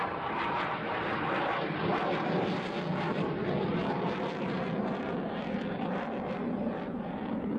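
Steady, loud jet engine noise from a US Navy Blue Angels F/A-18 Hornet's twin turbofans, heard as the jet flies and banks.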